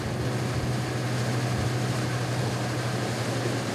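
Amphibious ferry boat's engine running steadily under way: a low, even drone with a constant hiss of water and wind over it.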